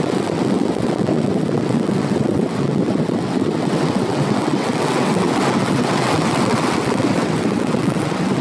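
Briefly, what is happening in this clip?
Arabian Sea surf washing steadily onto the beach, with wind on the microphone.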